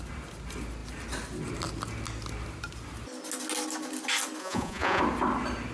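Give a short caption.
Light clicks, taps and short rustles of small plastic cosmetic containers being handled: a brush dabbed in a powder compact.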